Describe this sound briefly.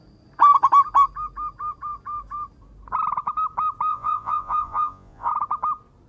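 Zebra dove cooing.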